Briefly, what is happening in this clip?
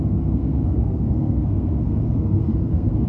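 Boeing 737-800 cabin noise: its CFM56 turbofan engines and the airflow make a steady, even low rumble, heard from inside the passenger cabin.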